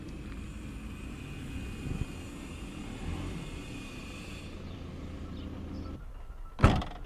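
A Volkswagen hatchback's engine running low and steady as the car rolls slowly up to a house, cutting off about six seconds in. Under a second later comes a single loud thump.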